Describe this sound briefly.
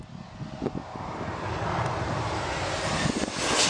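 Embraer E195 airliner's twin turbofan jet engines as it passes low overhead on landing approach.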